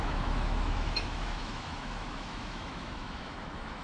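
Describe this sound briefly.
A passing motor vehicle.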